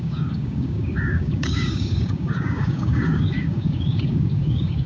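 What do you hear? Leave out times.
Many short bird calls and chirps over a loud, uneven low rumble.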